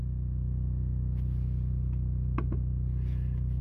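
Diesel generator running steadily with an even low hum, loaded by the inverter/charger bulk-charging the battery bank at a 20% charge rate. Two light clicks come about two and a half seconds in.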